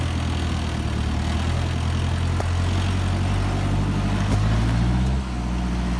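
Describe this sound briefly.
Kia Sportage 4x4's engine running under load as the SUV crawls along a muddy forest trail.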